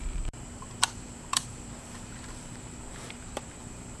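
A few sharp clicks and knocks of a Vepr AK-pattern rifle being handled, with two clicks about a second in and a fainter one near the end, after a brief low rumble at the start.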